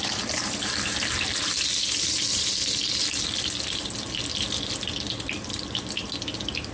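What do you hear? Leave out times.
A tortilla frying in shallow oil in a small pan.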